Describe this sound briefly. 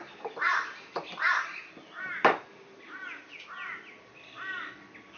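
Birds calling.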